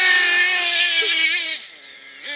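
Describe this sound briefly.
Small engine of a radio-controlled buggy running at high revs with a buzzing whine.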